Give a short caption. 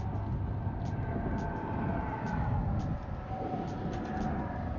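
Road traffic passing close by, a steady rumble with drifting tyre and engine tones, with light irregular ticks over it.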